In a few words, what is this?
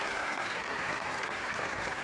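applause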